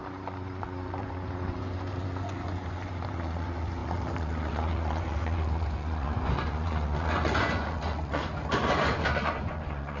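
Pickup truck towing a loaded equipment trailer on a gravel road: a steady engine hum grows louder as it approaches, then rattling and clanking from the trailer and gravel crunch in the last few seconds as it passes.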